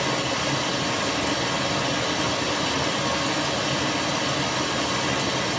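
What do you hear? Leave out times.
Top-loading washing machine filling its tub with water: a steady rush of incoming water with a constant hum under it, unchanging throughout.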